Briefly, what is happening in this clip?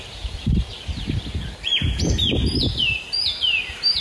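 Small birds chirping in short runs of quick, falling notes, several times over, with the low knocks and rustles of gloved hands digging and breaking apart clumps of forest soil.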